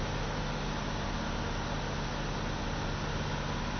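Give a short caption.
Mobile crane's engine running steadily while the crane holds a boat hull in slings: an even low hum with a hiss over it.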